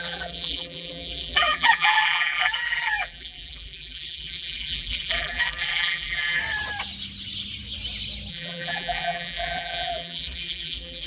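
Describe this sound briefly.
Chickens clucking, with a rooster crowing several times.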